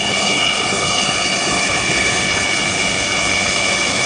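Steady machinery noise with a constant high whine from the yacht's electric oil-change pump, running as it pumps used engine oil out of the engine into a jerry can.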